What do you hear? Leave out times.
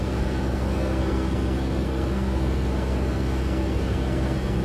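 Robin DR400 light aircraft's piston engine and propeller droning steadily in cruise, heard inside the cabin.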